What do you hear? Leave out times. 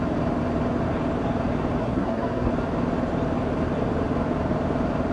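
Steady hum of motor vehicle engines running, with a constant drone and no distinct events.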